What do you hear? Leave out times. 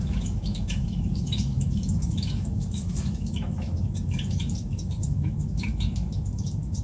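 Rolled tacos frying in hot oil in a Dutch oven: a steady scatter of small sizzling pops and crackles over a low steady rumble.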